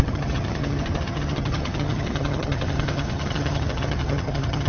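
Sailboat's inboard diesel engine running steadily while motoring, a low, even drone with a fast regular knock.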